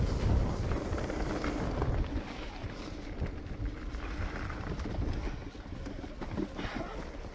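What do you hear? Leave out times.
Electric mountain bike (Giant Reign E+1) riding a rough dirt trail: a low wind rumble buffets the microphone over tyre noise, with scattered knocks and rattles as the bike hits roots and bumps.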